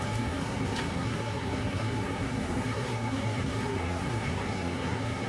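Steady mechanical hum of a machine running, such as a kitchen fan, with a couple of faint light clicks.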